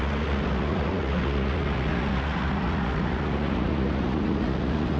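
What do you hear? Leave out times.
Paramotor engine and propeller running in flight, with heavy wind rush on the microphone.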